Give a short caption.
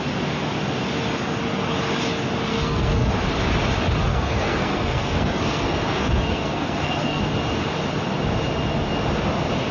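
Jet engines of an Airbus A350-1000 landing, heard as a steady rushing noise with faint steady whining tones.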